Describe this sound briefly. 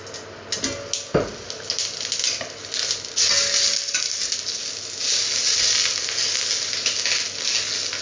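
Chicken pieces sizzling in hot oil in an enamelled cast-iron pot.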